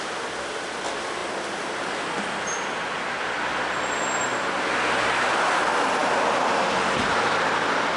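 Street traffic noise: a steady hiss of road vehicles that swells louder from about four and a half seconds in, as a vehicle passes closer.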